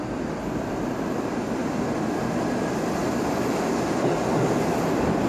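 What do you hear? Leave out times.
Garbage train of R32 subway cars and an R127 refuse car running through an underground station.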